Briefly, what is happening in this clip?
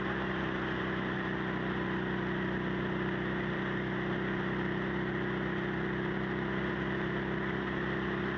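Motorcycle engine and exhaust running at a steady cruising speed, with the pitch holding even, over a rush of wind on the microphone.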